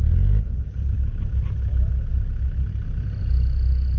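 Land Rover Discovery TD5's diesel engine working the truck through deep snow, heard as a low, steady rumble.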